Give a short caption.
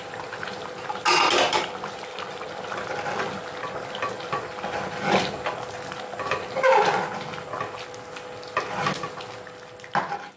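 Steel spoon stirring wet rice in an open pressure cooker, scraping through the mixture with several metal clanks against the pot.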